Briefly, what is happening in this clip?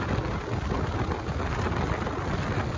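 Wind rushing over the microphone of a Yamaha R15 motorcycle riding at speed, a dense, steady noise.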